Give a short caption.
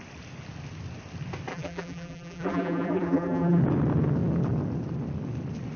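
Steady rain falling.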